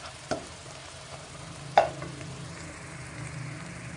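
Scrambled eggs sizzling in oil in a non-stick wok while a plastic slotted spatula stirs and scrapes them. There is a small knock about half a second in and a sharp knock of the spatula against the pan about two seconds in.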